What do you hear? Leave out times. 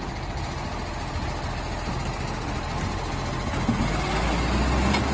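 Diesel engine of an Iveco side-loading garbage truck running as the truck pulls up close, growing steadily louder.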